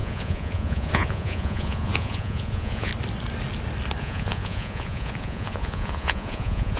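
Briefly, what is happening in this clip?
A group of cats eating rice from a metal tray: many small scattered clicks and chewing noises over a steady low rumble.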